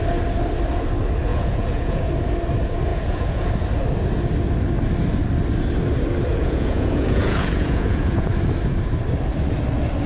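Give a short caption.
Wind rushing over the microphone and tyre noise from a mountain bike coasting fast downhill on tarmac, with a steady hum running underneath.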